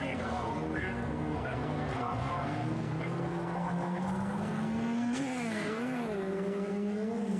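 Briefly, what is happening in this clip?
Several folk-race cars, mostly old VW Beetles, racing together. Their engines rev up and drop off again and again through the corners, several engines overlapping.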